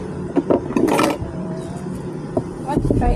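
Oyster shells knocking and clicking against each other and the plate as they are picked up: a few sharp clicks, with low voices in between.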